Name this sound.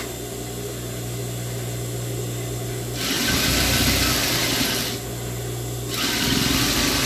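sewing machine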